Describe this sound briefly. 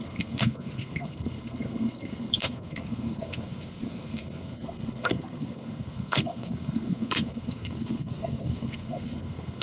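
Trading cards being handled on a table: scattered, irregular clicks and taps as cards are flipped, set down and sleeved.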